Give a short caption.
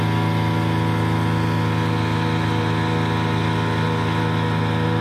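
Twin outboard motors, a 15 hp and a 25 hp, running together at a steady cruising speed over the rush of water from the boat's wake.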